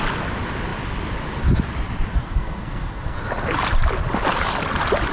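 Wind buffeting the microphone over water lapping, with a dull thump a little under two seconds in.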